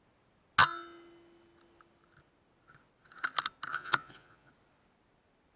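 A single shot from a BSA R12 pre-charged air rifle: a sharp crack about half a second in, followed by a ringing tone that fades over a second or so. Around three seconds in comes a quick run of five or six sharp clicks, the bolt being cycled to load the next pellet.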